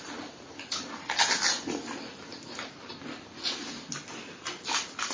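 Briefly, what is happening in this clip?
People eating pani puri at speed.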